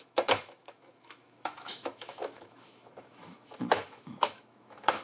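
Plastic clips of a Dell Inspiron 3477 all-in-one's back cover snapping into place as the cover is pressed down by hand: a scattered series of sharp clicks, the loudest near the start and in the last two seconds.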